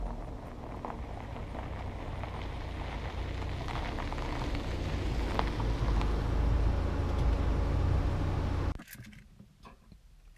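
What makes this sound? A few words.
car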